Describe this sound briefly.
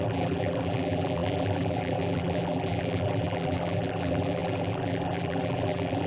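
Steady hum of an electric pedestal fan running.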